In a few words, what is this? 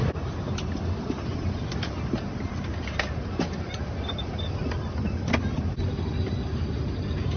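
airliner cabin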